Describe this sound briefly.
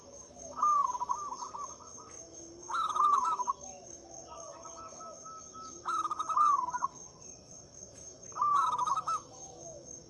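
Zebra dove (perkutut) cooing.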